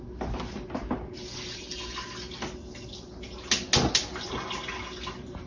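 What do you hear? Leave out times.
Hot chicken broth poured from a cup into a pot of risotto rice, with a faint splashing of liquid and a few sharp clinks of cup and pot.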